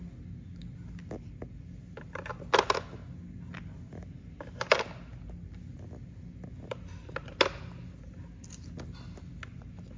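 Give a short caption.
Toy vending machine being loaded.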